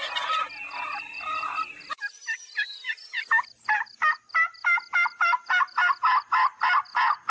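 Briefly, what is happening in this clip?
Domestic turkeys gobbling, several calling over one another.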